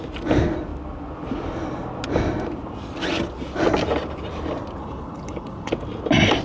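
Intermittent scrapes, rubs and knocks of hands fitting battery cables onto the terminals of an AGM leisure battery inside a wooden battery box. The loudest comes about six seconds in.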